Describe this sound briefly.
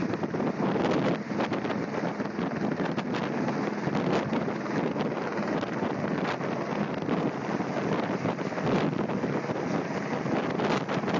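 Helicopter hovering overhead with a long line hanging below it, its rotor running loud and steady with a fast chop. Wind buffets the microphone.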